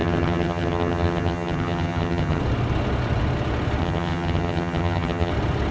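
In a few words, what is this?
traffic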